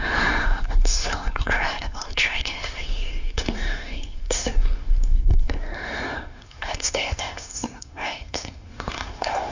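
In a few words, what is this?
whispering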